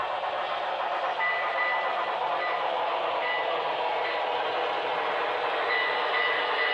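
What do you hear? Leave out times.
HO scale model trains running on a layout, a steady rushing noise of wheels and sound-equipped locomotives, as a Broadway Limited N&W 2-8-8-2 steam locomotive passes close by. A few short high-pitched tones come and go.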